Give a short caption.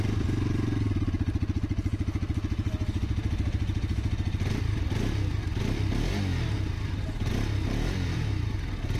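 Bajaj Pulsar RS200's single-cylinder, fuel-injected engine running at idle.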